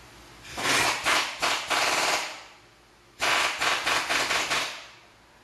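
Pneumatic impact wrench rattling in two bursts of about one and a half to two seconds each, a second apart.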